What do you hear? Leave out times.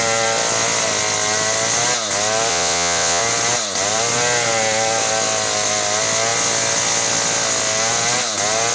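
Two-stroke chainsaw running at full throttle while cross-cutting a large hardwood log.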